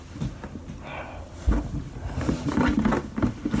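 Nearly empty plastic glue jug being squeezed and handled over a glass tabletop: quiet at first, a single soft thump a little before halfway, then a run of small clicks and knocks.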